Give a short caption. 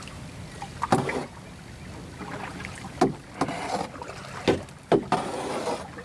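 Canoe paddling in a plastic canoe.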